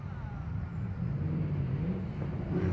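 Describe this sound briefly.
Old cars driving past one after another, their engines running with a steady low rumble.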